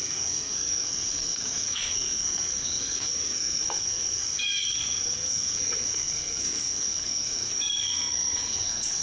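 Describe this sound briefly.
A continuous insect chorus: one high, steady drone with no break.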